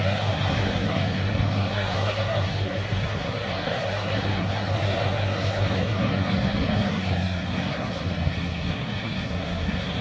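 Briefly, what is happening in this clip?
Canadian Coast Guard hovercraft running on the river.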